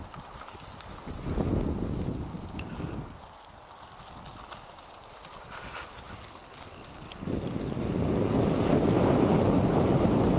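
Wind buffeting the microphone of a fast-moving electric bike: a short loud rumble about one and a half seconds in, then a louder, steady rumble from about seven and a half seconds in as the bike gathers speed.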